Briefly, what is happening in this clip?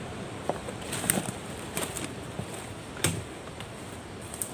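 Footsteps on a forest floor: dry leaves and twigs crackling underfoot in an irregular scatter of sharp clicks.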